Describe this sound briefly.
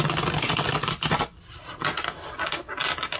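Tarot deck being riffle-shuffled by hand on a table.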